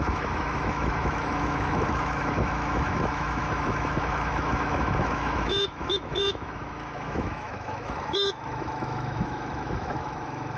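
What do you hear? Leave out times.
Motorcycle riding along at speed, its engine running under a steady rush of wind and road noise.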